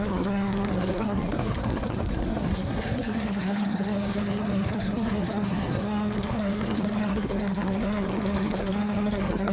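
Brushless motors and propellers of a 250-size FPV quadcopter in flight, heard loud and close through its onboard camera's microphone: a steady motor drone with a strong low hum and a higher whine above it. The audio is harsh, which the owner puts down to old motors.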